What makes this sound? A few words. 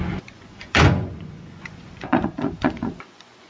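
food preparation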